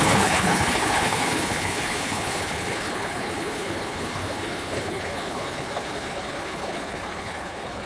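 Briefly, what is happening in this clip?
Class 150 Sprinter diesel multiple unit pulling away from the platform.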